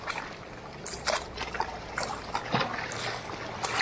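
Sea water lapping and splashing against a small fishing boat's hull, with a few irregular sharp splashes or knocks about a second and a half apart.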